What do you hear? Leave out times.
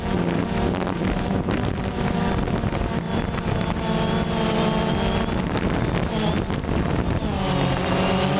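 DJI Phantom 2 quadcopter's electric motors and propellers buzzing steadily in flight, heard from right under the rotors.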